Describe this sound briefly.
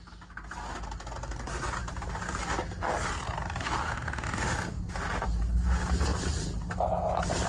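Wind and handling noise on the microphone.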